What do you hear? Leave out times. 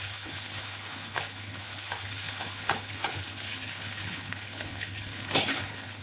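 Egg fried rice sizzling in oil in a nonstick frying pan, with irregular scraping and tapping as it is stirred and broken up with wooden chopsticks; two sharper knocks against the pan come late on.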